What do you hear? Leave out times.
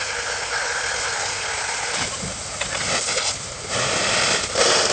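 Water from a garden hose splashing onto metal EGR valve parts and wet concrete, a steady hissing spatter that shifts as the parts are turned in the stream. The parts are being rinsed of soot and diesel after a diesel wash.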